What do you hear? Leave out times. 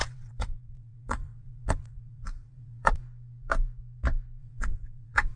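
Fingers poking into soft homemade slime made from Pond's powder and sugar.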